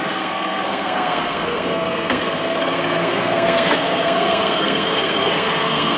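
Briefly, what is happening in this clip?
Electric MEMU train running past close by, its traction motors whining in several tones.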